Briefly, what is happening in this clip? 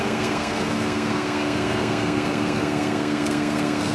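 Vehicle engine noise in city traffic.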